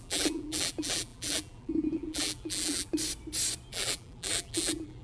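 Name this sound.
spray can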